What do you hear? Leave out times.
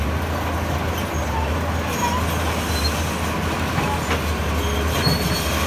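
Heavy diesel construction machinery running steadily, with scattered clanks.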